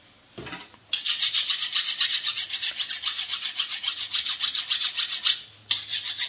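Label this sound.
knife sharpening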